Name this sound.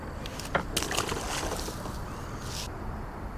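fish splash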